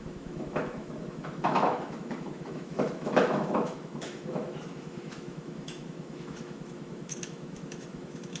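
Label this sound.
electrical hum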